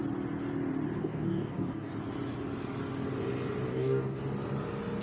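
Road traffic below, heard through window glass from several floors up: a steady hum of car and bus engines and tyres, with two short rising-and-falling sounds near the end.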